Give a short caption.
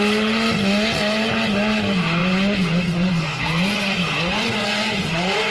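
Chevrolet Chevette drifting: its engine revs rise and fall over and over while the spinning rear tyres screech and skid on the asphalt.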